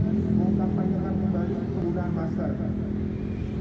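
A person speaking in short phrases over a steady low rumble of road traffic.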